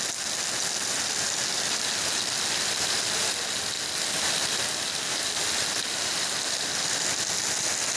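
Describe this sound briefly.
Heavy rain pouring steadily onto a waterlogged paved yard: a dense, even hiss.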